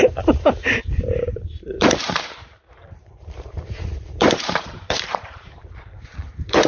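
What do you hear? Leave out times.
AR-15 rifle fired in single shots, about five sharp reports at uneven intervals, each with a short echo trailing after it.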